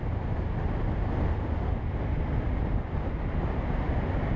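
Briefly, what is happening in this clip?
Motorcycle engine accelerating.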